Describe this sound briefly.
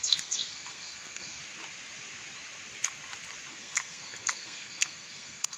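A bird calling outdoors.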